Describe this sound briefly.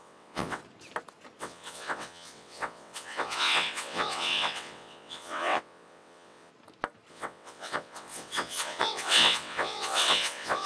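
Table tennis rallies: the ball clicks sharply off paddles and the table in quick runs of strikes. Short bursts of voices break in between points.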